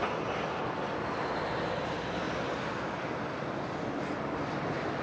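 Freight train of rail tank wagons rolling past: a steady rumble of wheels on the rails, with a short click just after the start.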